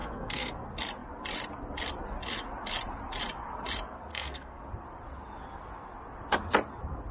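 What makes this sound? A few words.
ratchet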